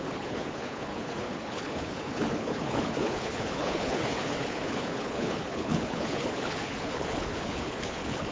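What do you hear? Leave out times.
Sea waves washing against rocks, a steady rush with wind buffeting the microphone.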